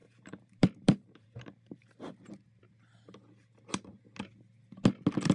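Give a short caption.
Irregular sharp clicks and knocks with brief scrapes, from a hole saw in a hand press being worked down onto a sheet of leather and the metal cutter being handled.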